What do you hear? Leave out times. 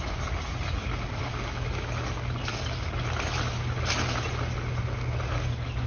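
A wheeled metal-mesh nursery cart being pushed over concrete and gravel: its wheels roll with a steady rumble and the frame rattles.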